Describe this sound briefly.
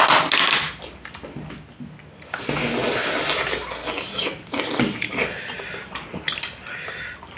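Close-up eating sounds of thick spicy instant ramen noodles eaten by hand: wet chewing and lip smacks as a string of short clicks.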